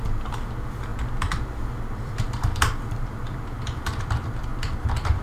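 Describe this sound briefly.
Irregular taps and clicks from a computer keyboard, about ten spread out with a few sharper ones, over a low steady hum.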